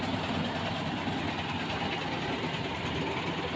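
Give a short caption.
Kartar 4000 Crop Cruiser combine harvester running steadily while harvesting wheat: engine and threshing machinery drone.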